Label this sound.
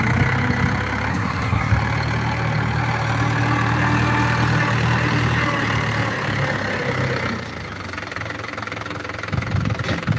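tractor engine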